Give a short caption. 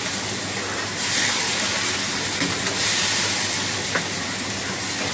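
Onion-tomato masala with turmeric, red chilli and salt sizzling as it fries in a nonstick frying pan, stirred with a wooden spatula.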